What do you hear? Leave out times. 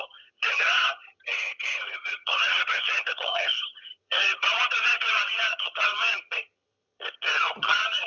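A man speaking over a telephone line in continuous phrases with short pauses; the voice is thin, with little low end.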